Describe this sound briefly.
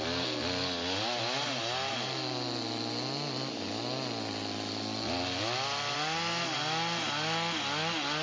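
Two-stroke chainsaw ripping lengthwise along a very hard log.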